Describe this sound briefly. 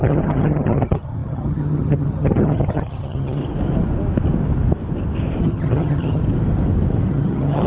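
Wind buffeting a bike-mounted camera's microphone at racing speed on a track bicycle: a loud, continuous low rumble that surges and eases several times.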